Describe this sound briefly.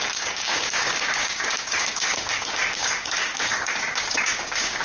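Audience applauding, the clapping starting abruptly a moment in.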